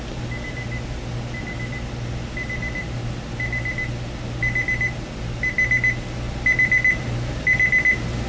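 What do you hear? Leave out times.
Homedics SoundSpa clock radio's beep alarm going off.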